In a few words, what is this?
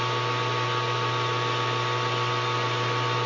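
metal lathe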